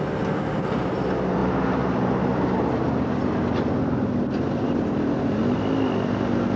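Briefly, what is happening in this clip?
Motor vehicle traffic on a street, with engines running.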